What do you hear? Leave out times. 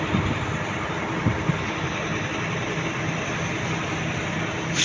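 Engine and road noise of a moving vehicle, heard from inside the cab as a steady hum and rumble.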